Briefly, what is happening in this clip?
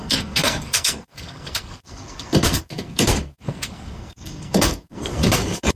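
Steel stud framing work: irregular sharp metallic clicks and knocks as light-gauge steel studs are set into the track and fastened.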